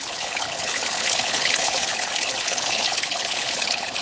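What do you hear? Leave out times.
Water pouring from the pipe spouts of a stone spring fountain into a water-filled stone trough: a steady splashing gush.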